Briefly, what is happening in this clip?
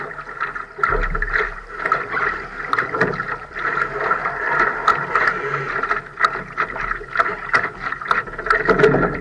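Water lapping and slapping against the hull of a Laser sailing dinghy.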